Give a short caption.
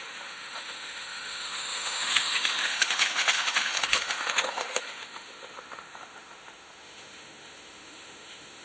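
Roundhouse Millie live steam garden-railway locomotive running with a steady steam hiss.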